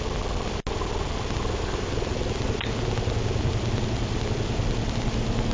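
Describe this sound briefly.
Steady low rumble of distant engines.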